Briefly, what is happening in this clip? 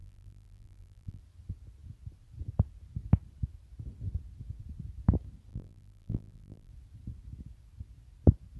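Irregular soft thuds and a few sharp taps over a low rumble, as crushed garlic is scraped out of a stone mortar and into a plastic bottle.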